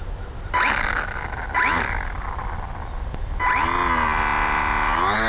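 Small electric motor and propeller of a WLtoys F939 micro RC airplane. It gives two short throttle blips, each a quick rising whine, then about three and a half seconds in it spools up to a steady whine and rises higher again near the end.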